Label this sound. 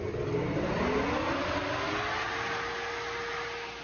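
motor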